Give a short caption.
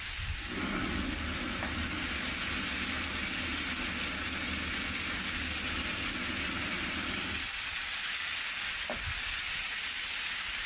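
Onion, ginger and garlic paste sizzling in hot oil in a non-stick pan, stirred with a spatula.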